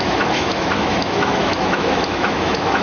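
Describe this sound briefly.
Reel-to-pack continuous-stationery printing press running: a steady mechanical clatter with light clicks repeating through it.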